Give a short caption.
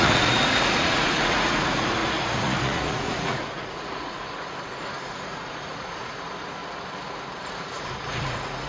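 Road traffic passing close by.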